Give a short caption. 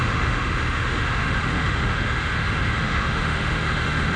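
A vehicle's engine running steadily at an even speed throughout.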